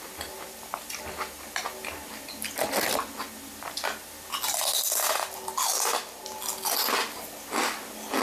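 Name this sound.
chewing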